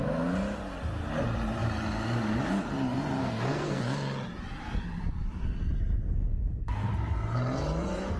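Off-road vehicle engine revving, its pitch rising and falling again and again under load. About five seconds in the sound goes dull, and it snaps back sharply near seven seconds.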